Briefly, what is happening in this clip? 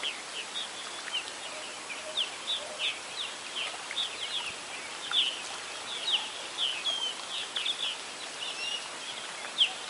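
Birds chirping in a dense, unbroken chatter of quick high chirps over a faint steady outdoor hiss. A few chirps stand out louder now and then.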